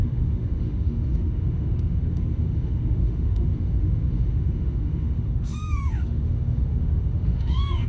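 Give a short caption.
Ten-day-old kittens mewing: a few faint high squeaks.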